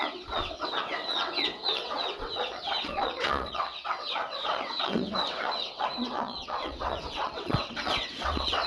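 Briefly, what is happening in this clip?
Chickens in a coop calling continuously: a dense run of quick, high, falling peeps mixed with clucking, with a few faint knocks.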